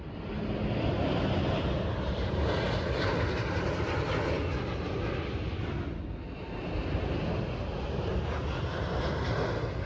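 Jet airliner's engines, loud and steady, as it climbs out after takeoff. The sound dips briefly about five and a half seconds in and then swells again.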